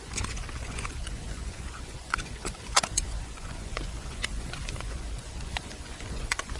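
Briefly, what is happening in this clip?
Irregular small metallic clicks and taps of a screwdriver and screws as the HP9845B tape drive mechanism is screwed into its metal chassis.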